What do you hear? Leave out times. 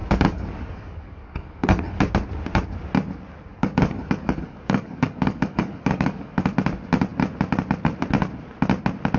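Fireworks display.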